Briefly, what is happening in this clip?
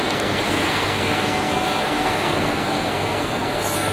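Detachable chairlift terminal machinery running with a steady low hum and mechanical drone as chairs pass through the terminal.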